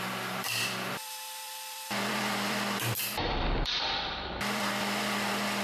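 Homemade microwave-oven-transformer battery spot welder humming steadily, with sharp snaps as welds are fired through a nickel strip onto 18650 cells: one about a second in and two more around three to four seconds in. The hum cuts in and out abruptly.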